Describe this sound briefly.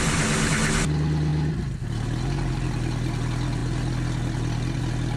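Ford 302 (5.0 L) V8 of an OMC sterndrive running steadily at idle on the trailer, cooled by a garden hose at the drive after an oil and fuel-filter change.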